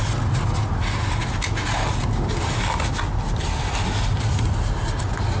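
Wire coil being worked onto a cardboard tube by hand: soft scraping with a few small sharp clicks of wire against cardboard, over a steady low hum.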